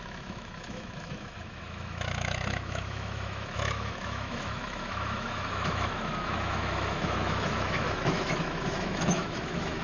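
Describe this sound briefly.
Swaraj 744 FE tractor's three-cylinder diesel engine running steadily.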